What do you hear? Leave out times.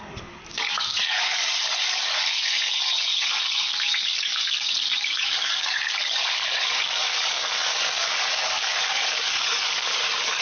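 Whole fish deep-frying in hot oil in a large wok.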